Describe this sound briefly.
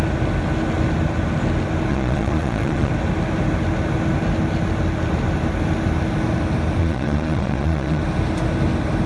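Steady cabin noise of a Boeing 737-800 in flight: its CFM56-7B turbofans and the airflow make a loud, even low rumble with a constant hum on top.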